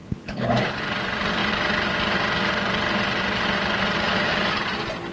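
Reel-fed film editing machine running: a few clicks as it starts, then a steady mechanical whirring clatter that winds down and stops near the end.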